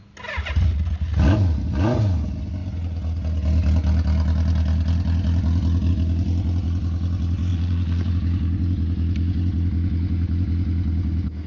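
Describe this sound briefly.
1977 Honda CB550F Super Sport's air-cooled inline-four engine starting and settling into a steady idle.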